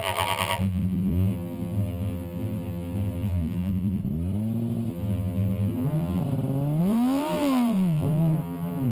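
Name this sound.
race car engine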